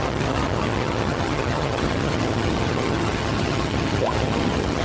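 River water rushing over rocks, a steady hiss of flowing water. A short rising chirp sounds about four seconds in.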